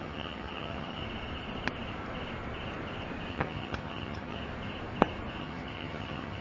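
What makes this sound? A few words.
insect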